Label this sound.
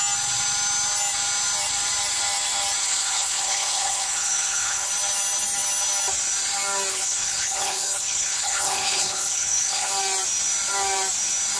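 angle grinder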